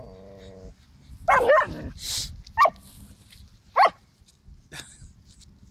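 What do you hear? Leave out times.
Huskies play-barking: about five short, sharp barks and yips.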